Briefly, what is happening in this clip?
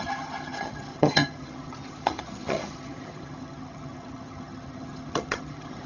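Light clicks and clinks of makeup brushes and palettes being handled on a table as a different brush is picked up: scattered single taps.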